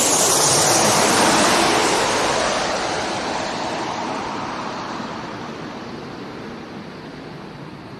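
Jet airliner on landing approach passing low overhead: loud jet engine and rushing-air noise for about two seconds, then fading steadily as the plane moves away. The sound cuts out briefly near the end.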